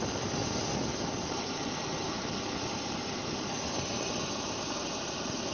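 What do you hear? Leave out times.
Airbus A320neo turbofan engines running at taxi power.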